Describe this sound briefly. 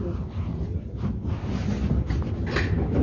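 Clothing-store background noise: a steady low hum with scattered clicks and rustling as garments on hangers brush past.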